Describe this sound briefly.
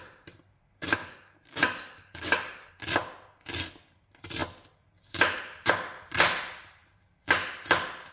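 Kitchen knife chopping an onion into small cubes on a cutting board.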